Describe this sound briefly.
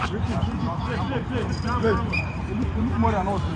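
Players' voices and shouts carrying across an outdoor soccer pitch.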